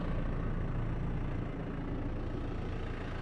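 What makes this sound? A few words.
tractor engine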